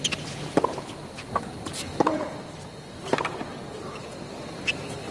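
Tennis rally on a hard court: about eight sharp, irregularly spaced knocks of the ball being struck by racquets and bouncing on the court.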